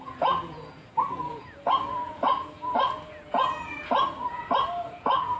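White-breasted waterhen (dahuk) calling: a harsh, croaking call repeated steadily, a little under two calls a second, each call short with a falling tail. Fainter overlapping calls join in midway.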